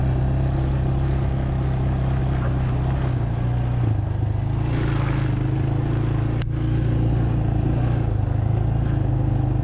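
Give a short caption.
Dirt bike engine running at a fairly steady speed while riding, its pitch shifting only a little up and down.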